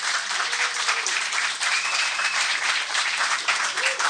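Audience applauding: many hands clapping at once in a dense, even patter.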